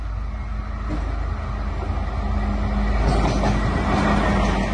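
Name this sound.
train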